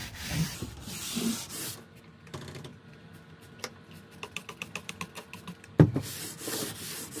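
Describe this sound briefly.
A sanding block scrubbed by hand back and forth along a rusty, pitted steel crosscut saw blade, taking off the rust.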